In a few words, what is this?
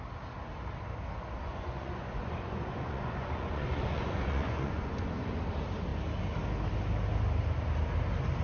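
vehicle engine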